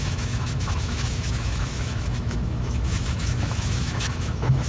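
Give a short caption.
A small brush scrubbing furniture paste wax onto a wooden tabletop, a steady dry rubbing.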